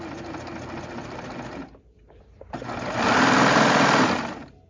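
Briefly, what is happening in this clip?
Babylock Triumph serger running in two spurts of stitching.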